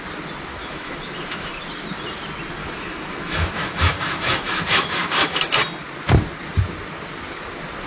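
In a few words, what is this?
hand saw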